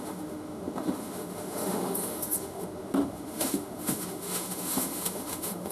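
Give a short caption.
Kirkland Stretch-Tite plastic food wrap being pulled out of its box, torn off and crinkled around half an onion.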